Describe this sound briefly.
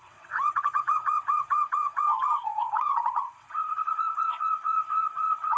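Zebra dove (local perkutut) cooing: phrase after phrase of short, trilled coos around one pitch.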